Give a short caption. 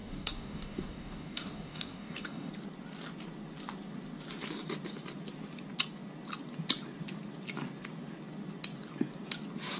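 Close-miked eating of a seafood boil by hand: biting and chewing, with frequent short sharp clicks and cracks.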